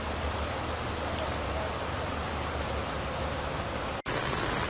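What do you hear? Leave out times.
Heavy rain falling steadily, an even hiss with no other distinct sounds.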